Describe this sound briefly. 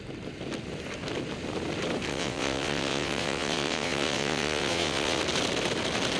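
Wind rushing over the microphone of a motorcycle-mounted camera at riding speed, with the motorcycle's running and road noise underneath.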